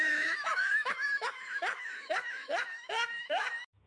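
A person laughing hard: a held high note, then a quick run of about eight short, rising 'ha's, cut off abruptly just before the end.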